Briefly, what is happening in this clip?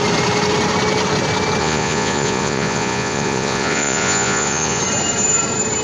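Sri Lanka Railways M4 class diesel-electric locomotive and its coaches rolling past under an emergency brake application from the pulled emergency chain, the brakes giving a long loud squeal that rises slowly in pitch as the train slows.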